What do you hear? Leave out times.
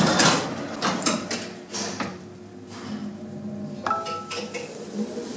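Lift car moving in its shaft, heard from on top of the car.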